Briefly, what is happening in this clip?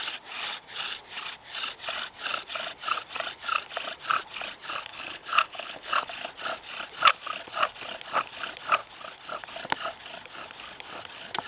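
Bow-drill fire-making.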